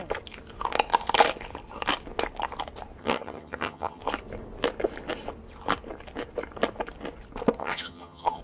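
Close-miked biting and chewing of chocolate-coated Magnum ice cream bars: the hard chocolate shell cracks in many sharp, irregular crunches, several a second.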